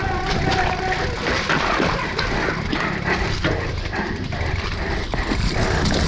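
Mountain bike rattling over a rocky trail, with a steady rushing noise and several sharp knocks as the wheels hit rocks.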